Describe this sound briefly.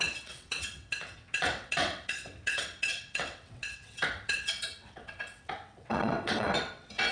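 Kitchen clatter of a knife, a plate and utensils.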